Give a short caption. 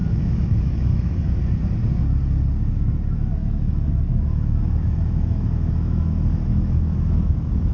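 ATV engine running steadily while being ridden: a low drone at an even level.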